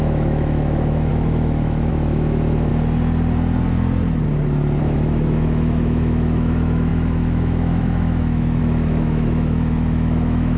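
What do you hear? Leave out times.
2004 Suzuki Eiger 400 ATV's single-cylinder four-stroke engine running steadily under load while plowing snow with a front blade.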